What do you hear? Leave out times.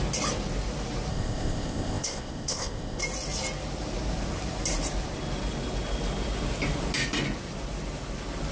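Mixed leafy greens frying in oil in a kadai with a steady sizzle, while a spatula scrapes and taps against the pan at irregular moments as the greens are stirred. The greens are being fried down until dry.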